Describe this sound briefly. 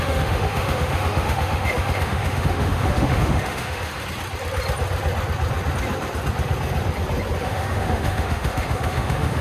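Công nông three-wheeled farm truck's single-cylinder diesel engine chugging steadily under way, hauling a load of gravel.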